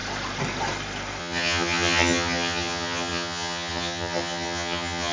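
Aquarium water bubbling and trickling steadily from a column of air bubbles and the tank's water circulation, heard faintly, a little louder about one and a half seconds in.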